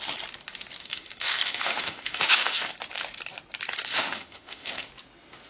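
Foil wrapper of a Panini Adrenalyn XL trading-card booster pack crinkling and tearing as it is opened by hand, in a run of crackly bursts that dies away about four and a half seconds in.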